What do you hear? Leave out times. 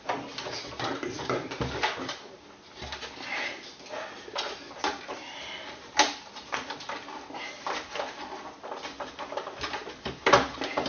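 Hard plastic coffee-maker housing and its internal parts handled and fitted together: irregular clicks, taps and rubbing.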